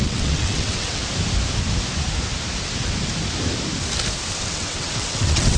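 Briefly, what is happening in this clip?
Wind buffeting the camera microphone.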